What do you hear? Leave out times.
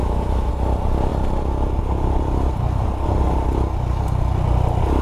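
Royal Enfield Himalayan's 411 cc single-cylinder engine running steadily while the bike rides a dirt and gravel trail.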